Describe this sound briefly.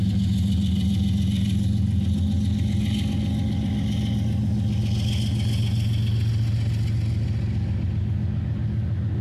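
Several diesel-electric freight locomotives pulling a train out of the yard, their engine drone growing steadily louder as they draw near.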